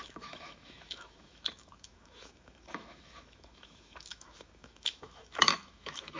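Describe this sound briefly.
Close-miked chewing and biting of orange shrimp, a run of short crunching and mouth sounds.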